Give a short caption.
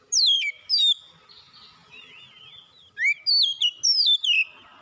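Oriental magpie-robin singing.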